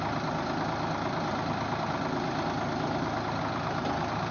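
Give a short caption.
Swaraj 963 FE tractor's three-cylinder diesel engine running steadily, powering a mounted backhoe loader.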